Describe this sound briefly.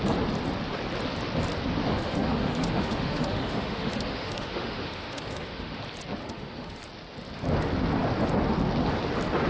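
Recorded thunderstorm: steady rain with long rolls of low thunder.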